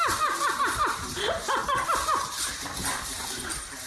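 Dog giving a rapid run of short, high yips, each dropping in pitch, about five a second. The yips pause briefly about a second in, pick up again, and die away after about two and a half seconds.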